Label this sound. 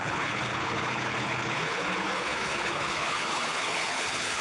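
race car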